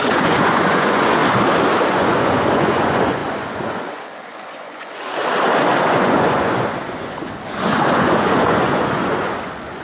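Small waves washing in at the shoreline of shallow water, in three swells of hissing wash with quieter lulls between them.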